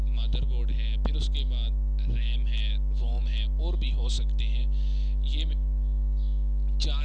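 Loud, steady electrical mains hum with a ladder of evenly spaced overtones, carried on the recording, with a faint voice speaking underneath.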